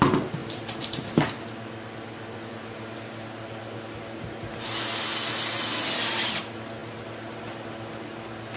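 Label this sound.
cordless drill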